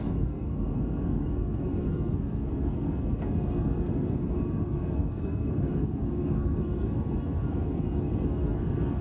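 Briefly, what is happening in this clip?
Airbus A320 jet engines at takeoff thrust, heard inside the cabin beside the wing: a loud, steady roar with fixed fan tones through the takeoff roll and climb-out.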